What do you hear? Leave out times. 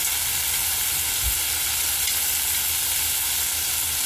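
Slices of pork belly and kimchi sizzling steadily in a black griddle pan over a camping gas burner.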